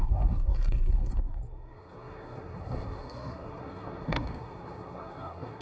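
Car driving, heard from inside through a dashcam: a loud low rumble for the first second and a half, then, after a cut, quieter steady road noise with a sharp click about four seconds in.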